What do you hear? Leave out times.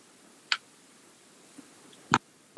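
A few sharp computer mouse clicks.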